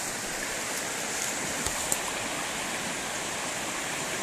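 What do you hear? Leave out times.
Small mountain river flowing over stones in a shallow riffle: a steady, even rush of water.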